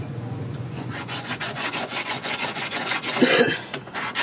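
Small engine running with a fast, even beat.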